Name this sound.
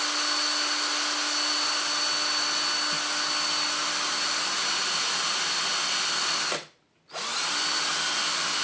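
cordless drill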